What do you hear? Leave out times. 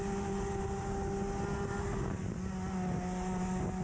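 Racing go-kart engine heard from onboard, under race load. The revs waver through the first corners.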